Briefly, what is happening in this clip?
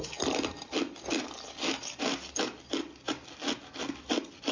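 Hard clear ice being chewed close to the microphone.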